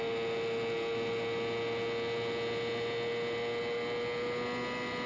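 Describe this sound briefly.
Racing sport bike's engine running flat out at high, nearly constant revs, with rushing wind noise, as heard from a camera mounted on the bike. The engine note holds steady.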